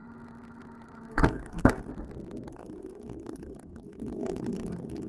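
Two sharp cracks about half a second apart as air-gun pellets strike an aluminium drink-can target, knocking it askew. A low rumble follows and grows louder near the end.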